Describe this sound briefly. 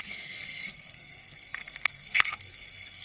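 Scuba breathing heard underwater.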